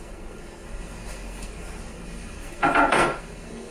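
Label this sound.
cordless drill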